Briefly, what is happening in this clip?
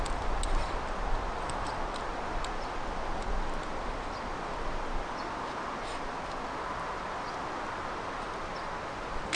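Metal clinks and rattles from a lightweight Trail Jack motorcycle stand being handled and set against a motorcycle's rear swingarm.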